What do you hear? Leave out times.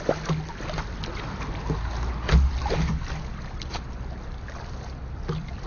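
Canoe moving down a river: a steady wash of moving water with scattered knocks and splashes at the hull.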